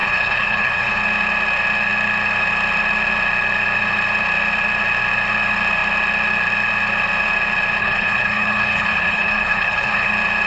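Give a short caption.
CNC milling machine's end mill cutting an aluminum soft jaw under flood coolant: a steady machining sound with a high-pitched whine throughout.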